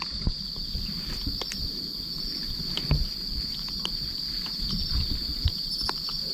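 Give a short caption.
Crickets chirping in a steady, unbroken high trill.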